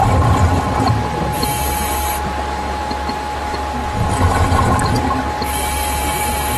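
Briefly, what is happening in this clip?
Scuba diver breathing through a regulator underwater.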